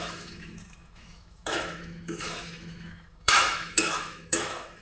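A metal spatula scraping and knocking against a steel kadai as cooking fruit is stirred, in short strokes about a second apart, over a steady low hum.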